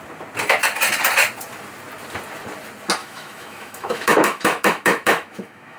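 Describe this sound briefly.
Hammer blows on pine bed-frame timber.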